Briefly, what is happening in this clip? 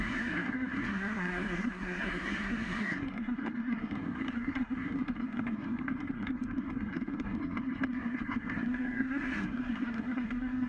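Engine of a small race vehicle running hard and steadily at speed, heard from onboard, its pitch dipping and rising a little now and then.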